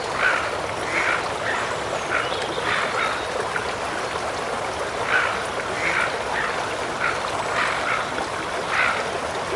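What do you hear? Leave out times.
Ducks calling.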